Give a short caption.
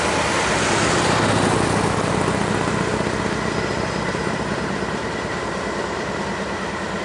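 A pair of GE AC4400CW diesel locomotives switching ore cars on the dock: a steady rumble of engines and rolling cars with a thin wheel squeal and a few sharp clanks.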